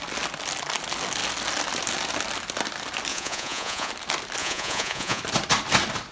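A bundle of plastic chip bags crinkling and crackling as they are squeezed and rubbed together, with a few sharper, louder crackles near the end.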